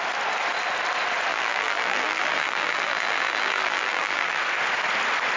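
Large crowd applauding steadily, a dense continuous clapping.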